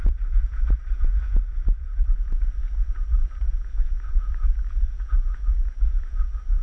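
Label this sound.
footsteps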